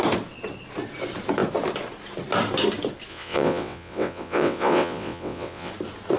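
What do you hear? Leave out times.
Gloved hands working up inside the plastic underbody flap of a car, with scattered, irregular clicks and knocks of hard plastic and metal parts being handled.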